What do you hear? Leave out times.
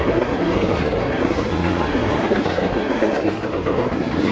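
Mixed freight train cars (tank cars, covered hoppers and boxcars) rolling past close by: a loud, steady rumble and rattle of steel wheels on rail, with repeated clicks as the wheels cross rail joints.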